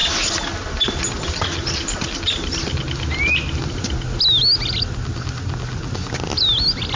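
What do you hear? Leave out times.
Birds chirping and calling.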